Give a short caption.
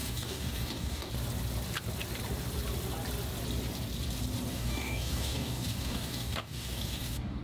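Kitchen knife tapping on a wooden cutting board as abalone are sliced.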